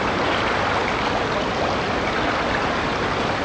A binaural project.
Headphones recommended for best listening experience.
A personally "defined" 400 Meter space of the Ilm river revealing its diverse tones, forms and gestures. The night peripheral ambience is relatively calm so there is less masking of the space.
Recording technology: Soundman OKM, Zoom F4.